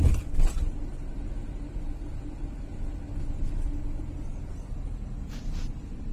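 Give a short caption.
Camper van driving on a city road, heard from inside the cab: a steady low engine and tyre rumble.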